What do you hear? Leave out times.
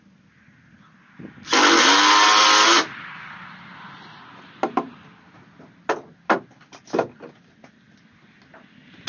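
Cordless drill driving screws into the wooden shed door.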